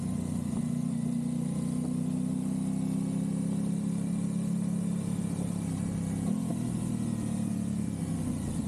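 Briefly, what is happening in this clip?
Aprilia RS660 parallel-twin engine heard through a Mivv Delta Race exhaust, accelerating under load.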